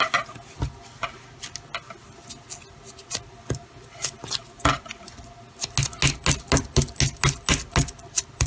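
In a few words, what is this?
hands tapping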